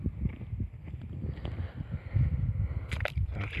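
Wind rumbling on the phone microphone with footsteps and handling noise on dry ground, and a few sharp clicks about three seconds in.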